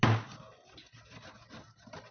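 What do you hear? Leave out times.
Kitchen knife cutting raw chicken on a cutting board.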